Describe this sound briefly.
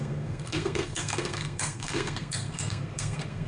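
Close-up eating sounds: chopsticks and a spoon clicking and scraping irregularly against a metal tray, with chewing and sucking of salted crab salad in between.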